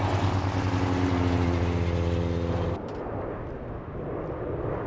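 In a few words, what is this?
jet airliner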